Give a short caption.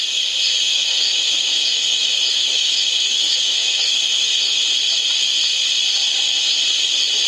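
Steady chorus of night insects, a dense high-pitched hiss that holds unbroken throughout.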